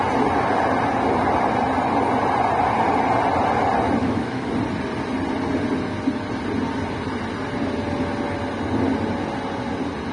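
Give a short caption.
SRT Red Line electric commuter train running along the line, heard from on board.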